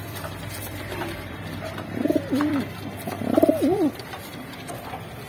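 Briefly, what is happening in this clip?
Domestic pigeons of the Border Wale breed cooing.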